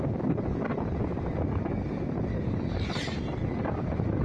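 Wind buffeting a helmet-mounted camera's microphone on a moving motorcycle: a steady, heavy rumble, with a brief hiss a little over two and a half seconds in.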